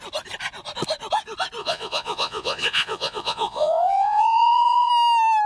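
A man's rapid voiced panting, then a long drawn-out 'ooh' that rises and falls in pitch over about two seconds.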